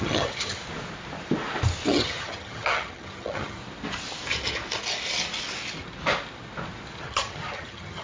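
Handling noise from a plush toy lion being moved about and set down: scattered light clicks and taps with soft rustling between them.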